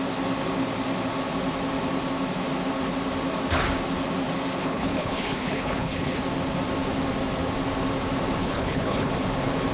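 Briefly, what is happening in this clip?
Inside an NGT8B tram.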